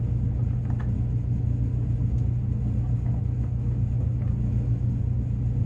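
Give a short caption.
Steady low hum of background noise.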